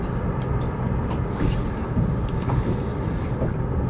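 Steady low hum of a boat's engine idling, with wind noise on the microphone and a few faint clicks.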